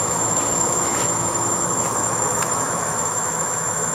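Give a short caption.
Outdoor insect ambience: a continuous high-pitched insect buzz over a steady background hiss, with a few faint ticks.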